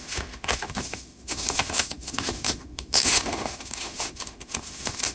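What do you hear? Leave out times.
Trading cards and a foil booster-pack wrapper being handled: crinkling and rustling in irregular bursts, with a few sharp clicks.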